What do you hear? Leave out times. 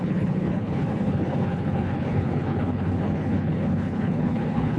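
Running sound inside a JR Central KiHa 75 diesel railcar under way: a steady diesel engine drone over the rumble of wheels on rail, with a faint whine that creeps up in pitch.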